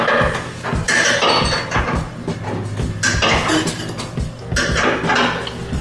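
Irregular sharp metallic clinks and clanks, seven or so, as a steel hood and its hardware are fitted onto the car; the loudest come a bit over half a second in and about three seconds in.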